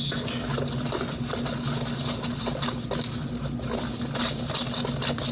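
A spatula scraping and tapping against a plastic mixing bowl as a thick mayonnaise-and-mustard dip is lightly stirred, making a run of irregular clicks over a steady low hum.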